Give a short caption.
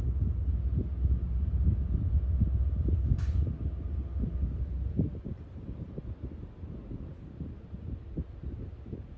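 A tugboat's diesel engines heard inside the wheelhouse as a steady low rumble.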